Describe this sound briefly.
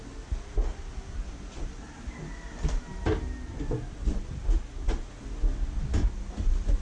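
Irregular knocks, thumps and rustling from a plastic laundry basket being swung about and a person moving quickly around a small room, over a heavy low rumble of the camera being jostled.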